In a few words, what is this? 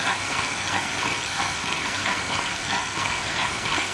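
hiss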